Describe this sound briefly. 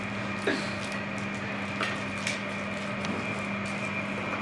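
Shisha water pipe bubbling steadily as smoke is drawn through the hose, over a steady electrical hum, with a few faint clicks.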